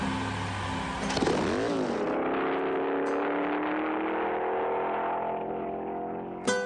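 A car engine running, then about one and a half seconds in dipping and revving up, its pitch climbing steadily as it accelerates. Near the end an acoustic guitar comes in with strummed chords.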